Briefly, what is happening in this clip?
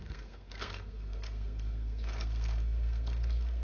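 A single sharp knock.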